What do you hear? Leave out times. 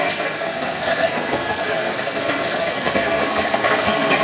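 Manx Electric Railway tunnel car No. 6, an electric tram hauling an open trailer, running along the track. The wheel-on-rail and motor noise grows steadily louder as it passes.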